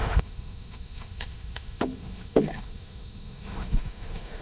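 Stand-up paddleboard paddle dipping and splashing in shallow water, with a few scattered short splashes and light knocks; the loudest comes about four seconds in.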